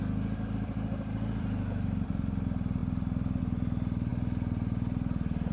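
BMW R1250GS Adventure's boxer-twin engine running steadily as the motorcycle rolls slowly along a dirt track.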